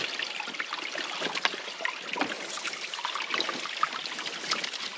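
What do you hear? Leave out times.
Water running in a mountain stream: a steady rushing trickle with small splashes.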